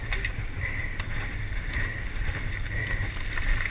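Mountain bike rolling fast over a muddy trail, heard from a camera on the bike: a steady rumble of tyres and wind, with a few short sharp rattles from the bike.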